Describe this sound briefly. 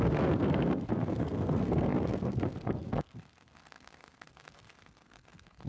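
Outdoor background noise over several cut-together shots.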